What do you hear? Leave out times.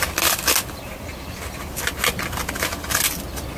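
Prairie dogs gnawing on puffed-rice cakes: faint, irregular crisp crunches and snaps, often in quick little clusters, as they bite pieces off the dry cakes.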